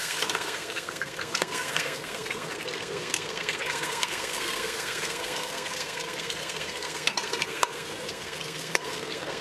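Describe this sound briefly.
Lamb and tomato-paste stew sizzling and bubbling in a stainless steel pot, with a metal spoon scraping and clicking against the pot as it is stirred for the first part.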